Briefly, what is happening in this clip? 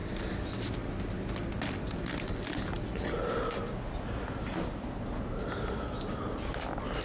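Footsteps crunching in snow with scattered sharp clicks at uneven spacing.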